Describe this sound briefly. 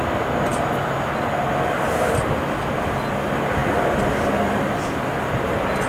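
Jet engines of an Airbus A321neo, Pratt & Whitney geared turbofans, running steadily at low power as the airliner comes in on short final and lands, heard from a distance as an even rumble.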